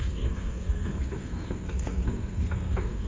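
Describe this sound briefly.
A steady, high-pitched insect chorus over a low outdoor rumble, with a few faint clicks.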